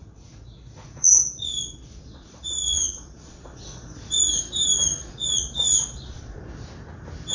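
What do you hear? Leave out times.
Female green-winged saltator (trinca-ferro) calling: short high chirps, mostly in pairs and quick series, with a few louder single notes, the calls of a female soliciting mating.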